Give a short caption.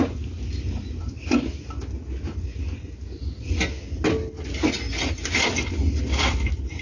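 Open wood fire crackling, with irregular sharp pops and light knocks and scrapes as the fire is tended, over a low steady rumble.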